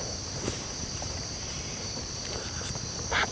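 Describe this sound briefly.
Steady, high-pitched chorus of insects such as crickets in the woods.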